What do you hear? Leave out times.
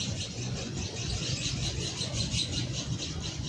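A steady chorus of fast, high-pitched chirping.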